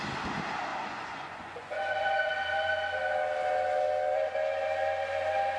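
Steam locomotive whistle: the 4-8-2's chime sounds a long, loud chord of several notes, starting suddenly about one and a half seconds in and held for over four seconds with a brief dip partway. Before it, a steady rumble of the train running.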